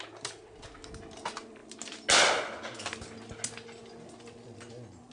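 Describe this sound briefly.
Shotgun shots at clay targets.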